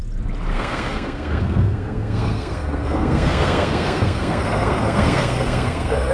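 Water rushing and splashing in the wake of a moving boat, with wind buffeting the microphone and a low engine drone underneath.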